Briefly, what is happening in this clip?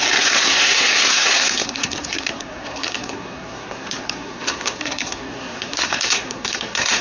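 A plastic bag of shelled sunflower seeds crinkling and being shaken out into a glass blender jug, the seeds falling in with scattered small clicks.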